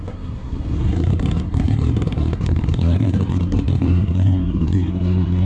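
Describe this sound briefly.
An engine running steadily close by.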